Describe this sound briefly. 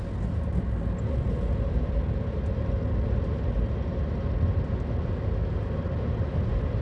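Car driving, heard from inside the cabin: a steady low rumble of engine and tyres on the road.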